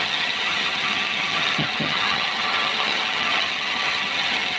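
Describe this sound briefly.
Large sawmill band saw running steadily, a loud hissing whir from the blade and drive.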